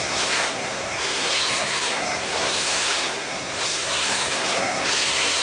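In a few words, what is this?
vacuum cleaner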